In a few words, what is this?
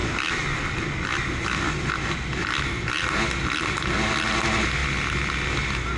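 motorcycle engine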